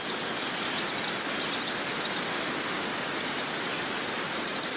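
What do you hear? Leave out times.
Marsh ambience: a steady outdoor hiss.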